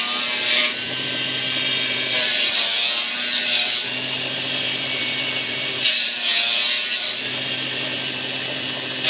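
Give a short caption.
Small powered wood-turning (dowel-rounding) machine running steadily.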